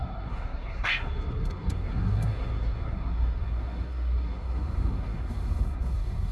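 Cats in a standoff: one cat gives a drawn-out, low, steady yowl, then a single sharp hiss-spit about a second in, the loudest sound.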